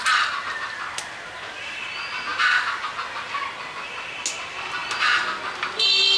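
Chickens clucking, with several short loud calls and a longer, louder call near the end.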